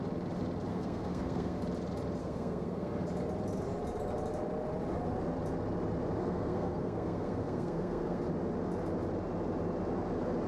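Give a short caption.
Optare Solo midibus engine and running noise heard inside the saloon: a steady low hum with light rattles.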